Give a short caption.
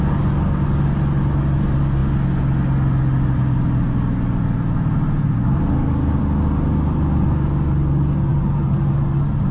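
2012 Dodge Challenger R/T's 5.7-litre Hemi V8 engine and exhaust under way at moderate speed, steady for long stretches with the engine note rising and falling a few times, over tyre and road noise.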